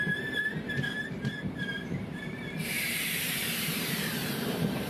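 Double-decker passenger train coaches rolling past at speed, with a rumble of wheels on rail and short, broken high-pitched wheel squeals. A little over halfway through, a loud hiss sets in.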